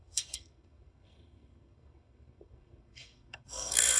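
A few faint, brief metal scrapes and clicks of a piston ring and feeler gauge in a cylinder bore. Near the end, a powered piston-ring filer's abrasive wheel starts grinding the ring's end gap, a loud, even rasp.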